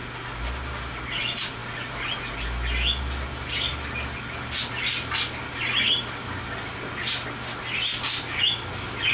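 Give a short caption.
Algae scraper squeaking and scraping against aquarium glass in short, irregular strokes, with quieter pauses between them.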